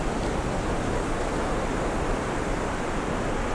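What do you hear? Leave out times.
Ocean surf breaking along a beach, a steady even wash of noise, with wind.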